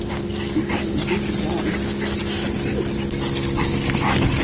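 A Bouvier des Flandres dog panting during herding work, faint, over a steady low hum.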